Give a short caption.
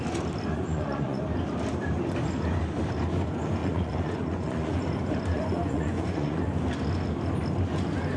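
Steady running noise of a 71-154 (LVS-2009) tram car at speed, heard from inside the car: wheels rumbling on the rails over a low drone, with occasional faint clicks.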